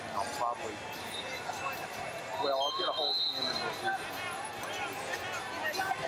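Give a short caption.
Busy wrestling-tournament hall ambience.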